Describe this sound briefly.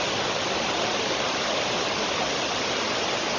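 Waterfall pouring into a rocky pool, with the creek running over the stones below: a steady, even rush of water.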